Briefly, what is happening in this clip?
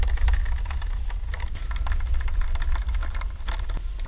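Screwdriver fitted with a T25 Torx bit undoing trim screws: fast, irregular clicking and rattling of the tool.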